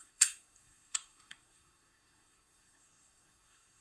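A few short, sharp plastic clicks and taps, the loudest about half a second in, as eyeshadow compacts are handled.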